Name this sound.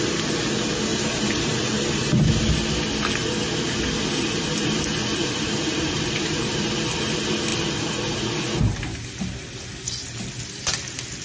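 water tap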